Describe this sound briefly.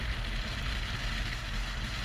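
Motorcycle riding at road speed on a wet road: wind rushing over the microphone with the engine and tyre hiss underneath.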